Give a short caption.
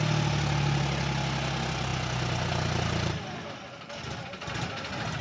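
John Deere diesel tractor engine running, first at a lower steady speed.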